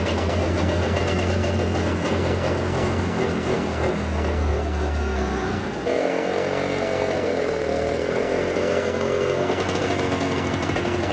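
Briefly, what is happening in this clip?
Starcraft 6x6 ATV's small engine running as it is driven, a steady low drone.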